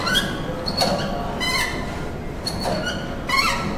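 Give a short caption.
Cable machine pulleys squeaking as the cable runs back and forth under load.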